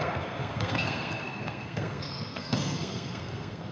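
Futsal ball thudding off feet and the floor, with one sharp knock about two and a half seconds in. Short high squeaks of trainers on the hall floor come in between.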